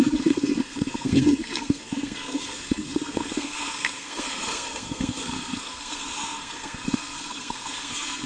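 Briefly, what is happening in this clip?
Pool water churning and bubbling around a swimmer's kicks, heard from underwater.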